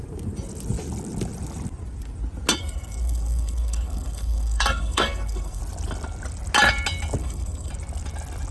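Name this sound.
cooking pot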